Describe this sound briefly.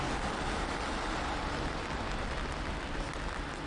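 Rainy street ambience.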